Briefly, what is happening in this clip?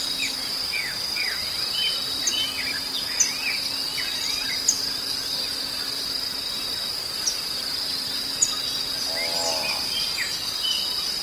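Evening outdoor ambience: a steady, high-pitched chorus of insects drones on, with scattered bird chirps over it.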